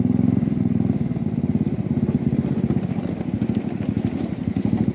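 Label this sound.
train engine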